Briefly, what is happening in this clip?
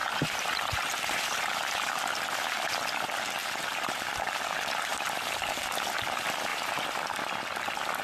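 Deep frying: perilla-leaf rolls filled with loach, cheese and vegetables sizzle and crackle steadily in a wok of hot oil.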